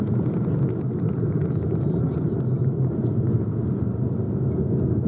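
Wind buffeting the camera microphone: a loud, irregular low rumble that covers most other sound.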